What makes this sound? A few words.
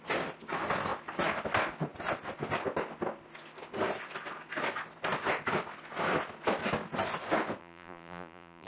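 packaging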